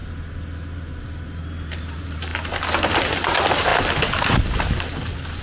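A snag pulled down by a skidding winch: starting about one and a half seconds in, wood cracks and branches snap and crash through the canopy, ending in a heavy thud as the tree hits the ground. A tractor engine runs steadily underneath.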